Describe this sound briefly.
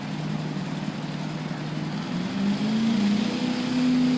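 Small engine of a walk-behind yard machine running steadily at high speed.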